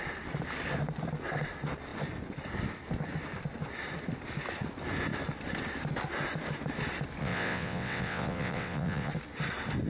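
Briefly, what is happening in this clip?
A camera mounted on a moving road bike picks up a busy, irregular run of knocks and rattles from road vibration over rough asphalt, over a low rumble of wind on the microphone.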